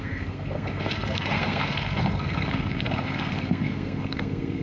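River water lapping and dripping around a small foam raft as a wet cast net is handled, over a steady low hum. A single sharp knock comes about three and a half seconds in.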